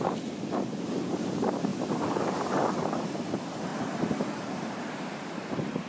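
Heavy surf breaking on a sandy beach, the roar swelling to a loud crash about two seconds in as a big wave breaks near the shore, then washing up the sand. Wind buffets the microphone throughout.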